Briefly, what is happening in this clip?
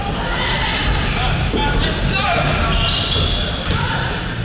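Futsal game on a wooden hall floor: the ball bouncing and being kicked, with players calling out, all echoing in the large hall.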